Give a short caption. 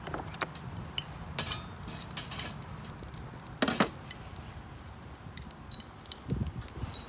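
Wood fire crackling inside a small folding metal wood stove, with irregular sharp snaps and pops.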